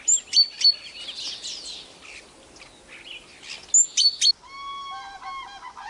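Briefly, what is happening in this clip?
Eurasian tree sparrow chirping in quick high runs.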